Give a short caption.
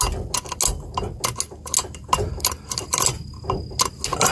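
Hydraulic bottle jack being pumped with a screwdriver as its handle, raising the transmission.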